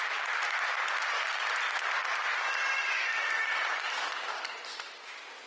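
Audience applauding, steady at first and then dying away over the last two or three seconds.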